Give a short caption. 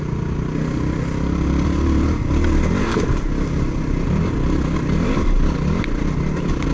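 Yamaha WR250R's 250 cc single-cylinder four-stroke engine running on a dirt trail, its revs rising and falling with the throttle. A few sharp knocks from the bike going over rough ground.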